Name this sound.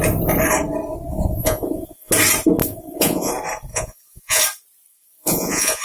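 cookware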